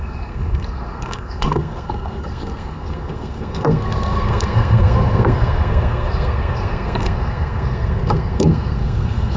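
Small sharp clicks and taps of a plastic turn-signal lamp lens being fitted back onto a truck's side lamp and its screws driven in with a Phillips screwdriver, about four clear clicks in all, over a faint low rumble.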